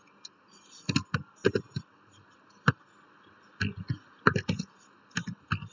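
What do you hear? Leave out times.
Typing on a computer keyboard.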